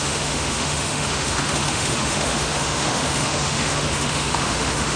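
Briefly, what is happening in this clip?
Ready-mix concrete truck's diesel engine running steadily at a pour, with the rushing hiss of wet concrete sliding down the chute into the form.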